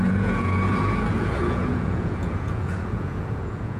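Motor vehicle engine rumbling past and fading away as traffic noise.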